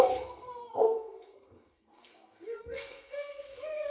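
A jumper lands on a trampoline with a sharp thump right at the start. Loud excited yells follow, ending in one long held yell near the end.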